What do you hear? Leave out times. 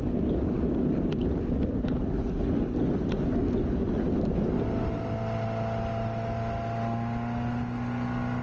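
Speedboat towing a tube at speed: rushing water and wind noise.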